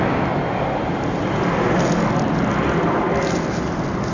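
Steady low engine rumble, even throughout, with most of its weight in the bass.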